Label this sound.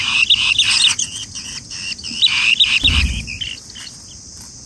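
bird chicks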